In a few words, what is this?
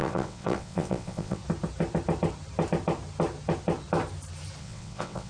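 pastel on paper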